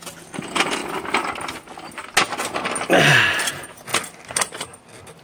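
Steel floor jack being rolled over concrete and set under the front of a car: metal rattles and clicks, a sharp clank about two seconds in, then a brief scraping rush.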